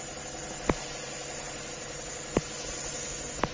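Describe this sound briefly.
Arashi AR-228 mini ceiling fan running: a steady hum with a high hiss, broken by four sharp clicks at uneven intervals.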